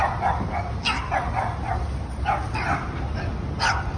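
A dog barking repeatedly in short clusters of quick barks, over a steady low background rumble.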